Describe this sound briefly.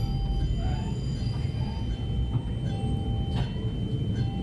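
A Capital MetroRail Stadler GTW diesel multiple unit in motion, heard from inside the car: a steady low rumble of the engine and wheels on the track.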